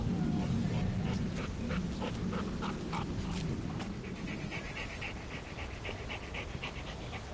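Golden retriever panting in a quick, even rhythm, mouth open.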